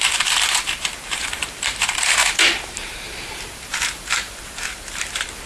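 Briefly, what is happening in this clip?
GAN 356 X magnetic speedcube turned fast through a solve.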